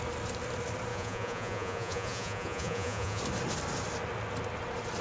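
Outdoor ambience: a faint continuous hum under a steady hiss, with a few light rustles and ticks partway through.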